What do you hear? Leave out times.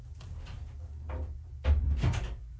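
Kittens scampering and wrestling on a cloth-covered floor: a run of light knocks and rustles.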